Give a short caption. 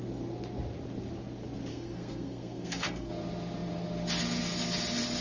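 Steady low hum with a few short knocks as steel square tubing is handled and fitted.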